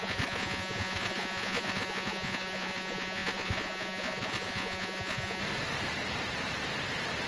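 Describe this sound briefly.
Heavy rain pouring down steadily, an even hiss with no let-up.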